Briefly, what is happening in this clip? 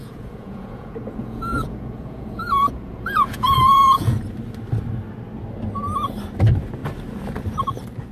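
Small dog whining in a series of short, high-pitched whimpers, some bending up and down in pitch.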